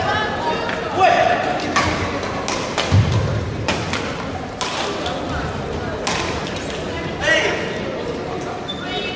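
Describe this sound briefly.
Badminton rackets striking a shuttlecock in rallies: repeated sharp, short hits, with footfalls on the court and voices murmuring in the background of a large hall.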